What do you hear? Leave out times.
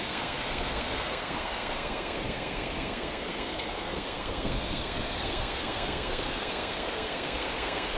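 Steady rush of water from an approximately 120 m waterfall crashing onto rocks, mixed with a fast, swollen river.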